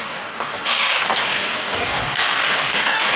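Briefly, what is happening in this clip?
Ice hockey play: skate blades scraping and carving on the ice, broken by several sharp clacks of sticks and puck.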